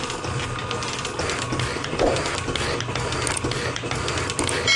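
Metal shaper cutting steel on roughing passes: steady machine running with repeated clicking from the ram stroke and ratcheting feed, and one sharp knock about two seconds in. Just before the end a ringing chime with several tones starts.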